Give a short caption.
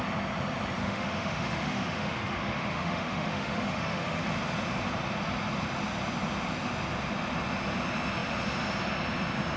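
A Boeing 767 on the ground with its turbines running: a steady whine over a low rumble.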